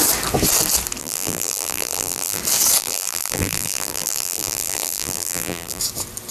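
Thin plastic packaging wrapping crinkling and rustling as it is pulled out and scrunched in the hands, dying down about five seconds in to a few faint clicks.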